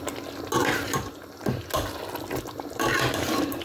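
Metal spoon stirring curry in a stainless-steel pot, clinking and scraping against the pot several times, with the loudest knock about three seconds in.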